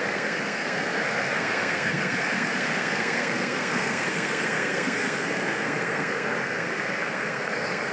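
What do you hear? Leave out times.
Sea surf breaking: a loud, steady rushing noise with no engine note.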